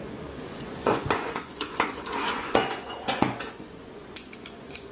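Metal plates and arms of a Tarot TL2877 remote-control tray knocking and clinking together as they are handled. A string of sharp clicks starts about half a second in, followed by lighter, brighter clicks near the end.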